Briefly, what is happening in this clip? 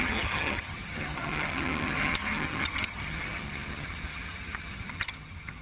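Motocross bike engine heard from on board, revving up and falling back again and again as the rider accelerates through the gears and rolls off the throttle.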